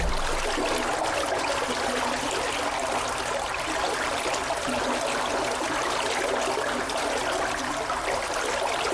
Soundscapes > Nature
A recording of water passing through a small tunnel.